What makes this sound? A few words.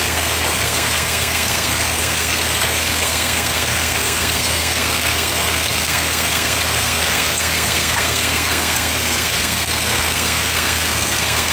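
rain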